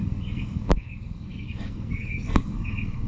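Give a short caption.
A dog playing with its bone in the grass, making a long run of short, high whines and grunts over a steady low rumble of wind.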